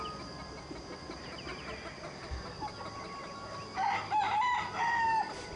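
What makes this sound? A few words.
rooster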